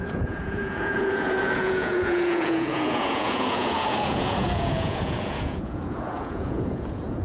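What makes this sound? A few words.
jet aircraft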